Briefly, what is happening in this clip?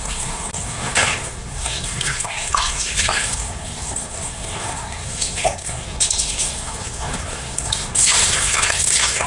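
A thin stream of water running from a wall tap and splashing as raw chicken pieces are washed by hand under it, with louder splashes now and then.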